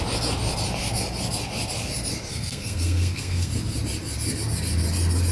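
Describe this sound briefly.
Felt-tip marker scribbling and hatching across paper.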